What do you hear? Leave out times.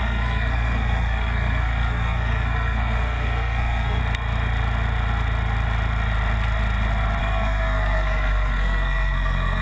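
Motorcycle riding at road speed, its engine under a heavy rush of wind on the microphone.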